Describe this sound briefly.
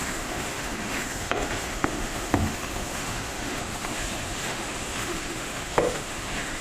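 Chopped eggplant, pepper and tomato sizzling steadily in a nonstick frying pan while being stirred with a wooden spoon, which knocks against the pan several times.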